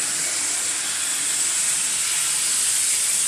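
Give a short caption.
Steam sound from the Tsunami TSU-2200 decoder in a Mantua 4-6-2 steam locomotive.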